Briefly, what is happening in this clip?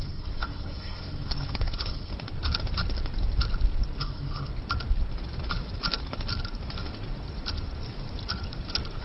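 Mourning dove pecking at seeds on a wooden platform feeder: irregular light clicks and taps throughout.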